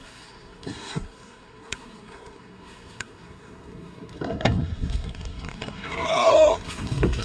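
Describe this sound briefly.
A small john boat being pushed over a grassy bank.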